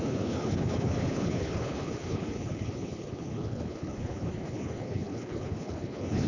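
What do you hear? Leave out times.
Surf breaking and washing up a sandy beach, mixed with wind on the microphone.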